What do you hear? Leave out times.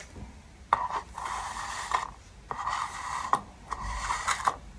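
A few light clicks.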